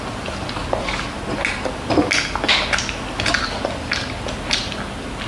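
A child chewing a mouthful of kimchi fried rice close to the microphone: a string of short, irregular wet clicks and smacks.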